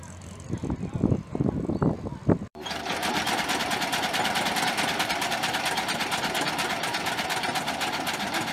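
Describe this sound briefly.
A Morris Minor convertible's engine running as the car pulls away, fading out.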